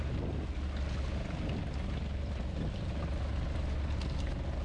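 Fishing boat's engine running steadily, a loud, constant low drone.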